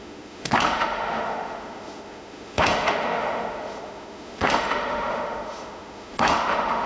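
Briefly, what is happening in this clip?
Axe chopping wood.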